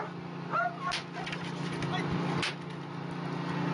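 A German Shepherd barks twice, followed by two sharp cracks, over a steady low engine hum.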